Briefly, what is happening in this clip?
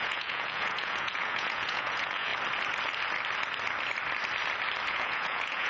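Audience applauding.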